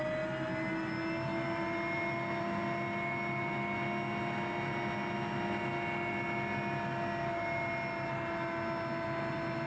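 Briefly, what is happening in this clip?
Helicopter turbine engines and main rotor running on the ground, heard from inside the cabin.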